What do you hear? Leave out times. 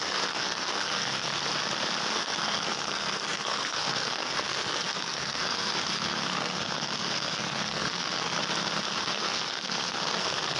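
Steady rain falling, an even wash of drops with no change in strength.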